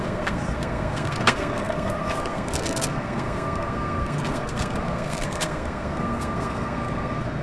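Steady low rumble of city ambience with a constant hum, and a few faint clicks scattered through it.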